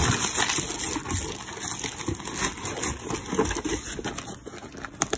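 Thin plastic packaging bag crinkling as a bagged item is handled and unwrapped, in irregular rustles that thin out in the second half.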